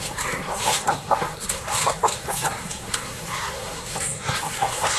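Chickens, Bangkok game fowl among them, clucking in short, scattered low calls while they feed on the ground, with light clicks and rustles. A faint steady low hum runs underneath.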